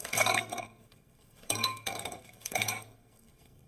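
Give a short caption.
Crisp fried kothimbir vadi (coriander and gram-flour fritters) dropped one after another onto a glass plate.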